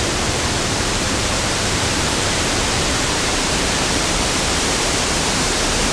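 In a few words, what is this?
rushing water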